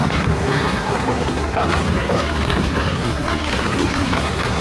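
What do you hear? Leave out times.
Light rain falling on a wet street: a steady hiss with scattered small ticks of drops.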